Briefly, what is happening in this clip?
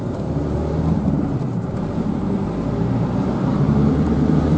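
Road noise inside a moving vehicle.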